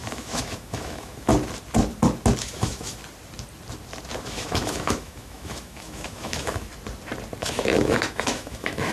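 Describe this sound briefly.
Zipper on a black Adidas bag being pulled back and forth in several short runs.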